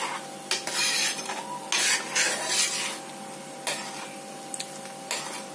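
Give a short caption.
A steel spoon stirring and scraping thick, simmering mango-powder chutney in a metal pan, with a few sharp clinks of the spoon against the pan. A faint steady hum runs underneath.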